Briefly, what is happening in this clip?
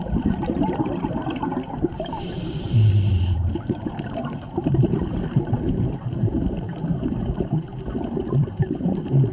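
Scuba diver breathing underwater through a regulator.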